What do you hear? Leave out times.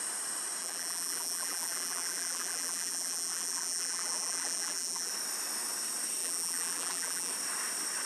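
Small handheld blowtorch, filled with lighter fuel, burning with a steady hiss while its blue flame is played on a die-cast metal toy cab.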